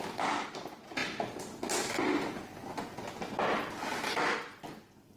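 Clear plastic blister packaging crackling as it is pried apart and pulled open by hand, in about five separate crinkly bursts, then going quiet near the end.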